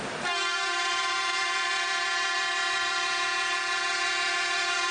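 Shinkansen E5 series train sounding its horn at departure: one long, steady blast that starts about half a second in and holds.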